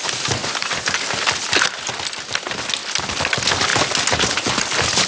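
Horse hoofbeats, a dense irregular run of thuds and clicks, from a war-film soundtrack played back over a conference room's speakers.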